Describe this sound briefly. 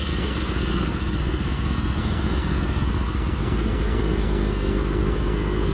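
BMW superbike inline-four engine through an Akrapovic exhaust, under way.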